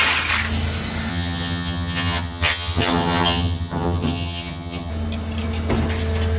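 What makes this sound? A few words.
roll forming machine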